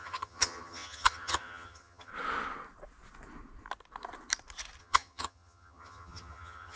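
Irregular sharp clicks and crackles, about a dozen of them, with soft rustling in between.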